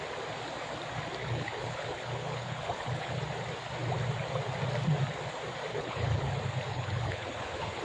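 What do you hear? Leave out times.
Running water, a steady rush like a waterfall or stream.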